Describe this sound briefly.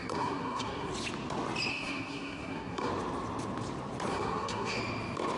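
Tennis rally on an indoor hard court: a serve.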